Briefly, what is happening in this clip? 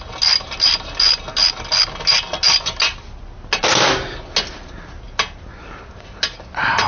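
Ratchet wrench clicking as it loosens the front fender's locking nut on a Honda CL350 fork.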